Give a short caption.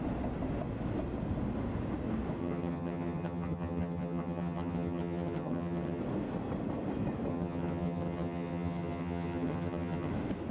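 Freight train of enclosed autorack cars rolling past close by at speed: a steady rumble and clatter of steel wheels on the rails.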